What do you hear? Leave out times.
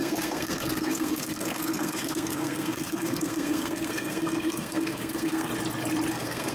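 Water trickling and splashing in a tiered ceramic-pot garden fountain, spilling from one pot into the next.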